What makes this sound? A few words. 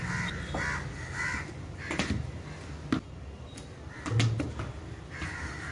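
cricket bat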